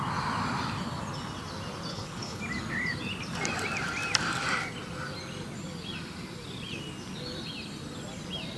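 Small birds singing and chirping over a low outdoor background hiss, with a short burst of noise and a click about three to four seconds in.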